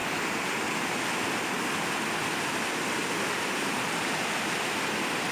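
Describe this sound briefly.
Muddy, flood-swollen mountain river rapids rushing and splashing right beside the microphone: loud, steady white water with no let-up.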